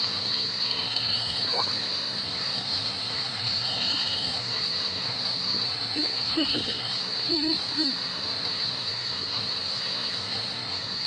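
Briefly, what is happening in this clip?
Night-time chorus of insects and frogs: a steady high-pitched insect drone.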